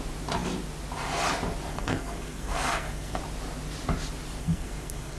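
Fused plastic bead pieces being slid into place and set down on a wooden tabletop: a few faint soft swishes of fingers and pieces sliding over the wood, with light clicks as pieces touch down.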